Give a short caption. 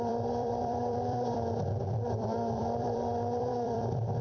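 Craftsman garden tractor engine running steadily while plowing snow, its pitch dipping briefly now and then.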